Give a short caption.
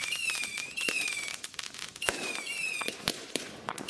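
Firework batteries going off.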